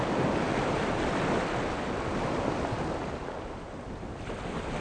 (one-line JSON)
{"title": "科蹄澳, Nangan Township - Small beach", "date": "2014-10-14 11:59:00", "description": "Small beach, Sound of the waves\nZoom H6+ Rode NT4", "latitude": "26.16", "longitude": "119.92", "altitude": "21", "timezone": "Asia/Taipei"}